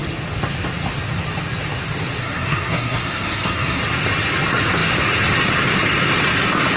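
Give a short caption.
A steam-hauled train of Pullman coaches passing close by, headed by an LBSCR Terrier tank engine coming down the bank. It builds up, its wheels click steadily over the rail joints at its loudest, and it fades as it goes away.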